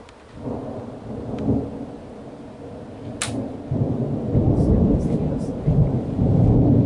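Thunder rumbling, building about half a second in, rolling loudest through the second half and easing off near the end. A brief sharp click about three seconds in.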